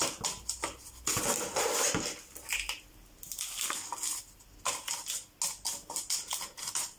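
Plastic scoop digging and scraping through gritty potting mix with perlite in a plastic basin, the mix rustling and pattering as it is scooped and poured, in irregular scrapes with a quieter stretch around three and a half seconds in.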